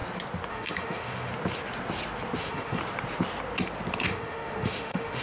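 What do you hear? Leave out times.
A screwdriver turning a small screw down into a Mikuni carburettor body.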